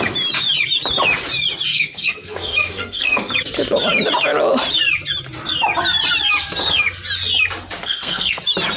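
Young chickens peeping over and over: short, high calls that fall in pitch, several a second, from a small flock.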